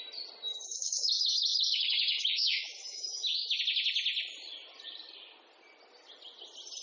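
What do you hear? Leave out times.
A small songbird singing.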